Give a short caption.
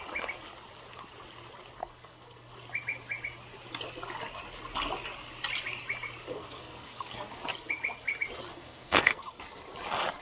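A bird repeating a short call of three or four quick high notes, several times over.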